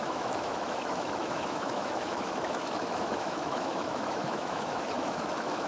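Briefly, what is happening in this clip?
Stream flowing fast over and between rocks, a steady, unbroken rush of water.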